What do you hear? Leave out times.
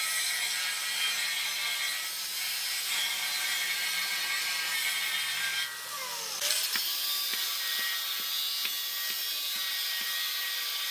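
Angle grinder with a thin cut-off wheel cutting through a steel tractor disc: a loud, steady, high-pitched grinding screech as the wheel bites into the metal.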